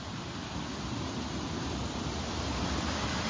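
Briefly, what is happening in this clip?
Waterfall: the steady rush of falling water, growing gradually louder.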